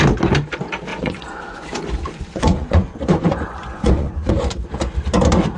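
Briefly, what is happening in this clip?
Irregular knocks, clicks and clatter from hands working on the drain pipes under a clogged kitchen sink, with water running into a bucket below.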